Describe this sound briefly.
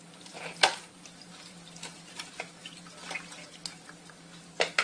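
Hands rubbing a marinade into a whole raw chicken in a glass bowl.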